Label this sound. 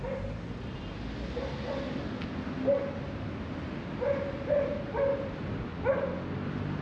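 dog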